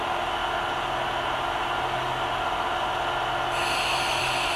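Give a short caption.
SA133 diesel railcar running at a standstill with a steady engine hum.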